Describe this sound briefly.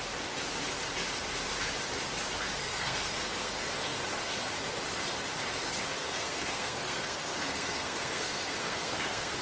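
A steady, even hiss with no distinct knocks or tones.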